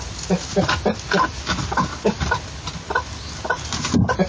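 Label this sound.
hen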